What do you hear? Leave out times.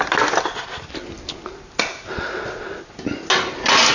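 Pieces of wood and plywood handled on the metal table of a sliding table saw: scattered knocks, clatters and scrapes.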